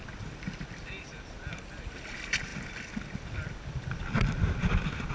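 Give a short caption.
Water slapping and splashing against the side of a small boat, where a crowd of nurse sharks churns at the surface. Wind is on the microphone, voices murmur in the background, and a few sharp knocks sound out.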